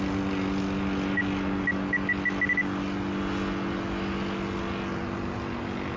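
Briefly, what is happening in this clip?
Engine of a Ben Buckle Super Buccaneer RC model plane droning steadily in flight at reduced throttle.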